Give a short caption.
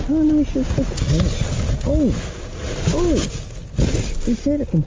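Plastic packaging, bubble wrap and foam sheeting rustling and crinkling as gloved hands dig through a bin, with an indistinct voice murmuring in short phrases.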